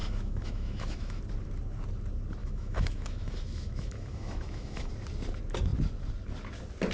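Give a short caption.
Footsteps on a concrete front walk, going up to a house's door and back, with scattered clicks and short rustles over a steady low hum.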